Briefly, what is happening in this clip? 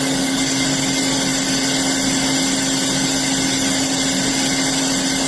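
Ship's hatch-cover hydraulic machinery running steadily, a loud mechanical hum with a constant low tone, as the hatch cover settles onto its landing pad.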